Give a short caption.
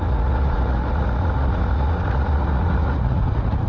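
Motorcycle engine running while riding.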